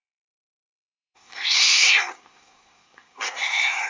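A cat meows twice. The first meow comes about one and a half seconds in and the second near the end. Each is a drawn-out call, and the second rises and then falls in pitch.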